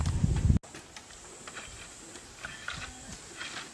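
A low rumble, cut off suddenly about a second in. Then scattered light knocks and taps from work on wooden and bamboo fence posts, with faint voices.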